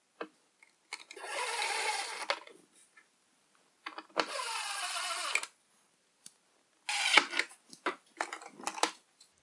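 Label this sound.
cordless drill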